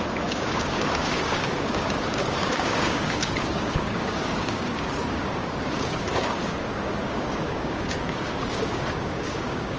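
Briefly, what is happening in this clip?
Steady rushing of moving water, with a few short, sharp sounds scattered through it.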